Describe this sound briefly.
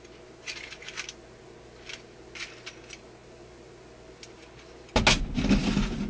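Small parts and tools being handled on a workbench: scattered light clicks and clinks.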